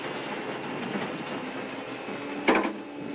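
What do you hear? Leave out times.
Engine of a Subaru Impreza WRX STi rally car, a turbocharged flat-four, heard from inside the cabin at low speed.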